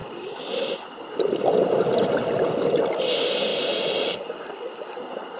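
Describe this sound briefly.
Scuba diver breathing through a regulator underwater.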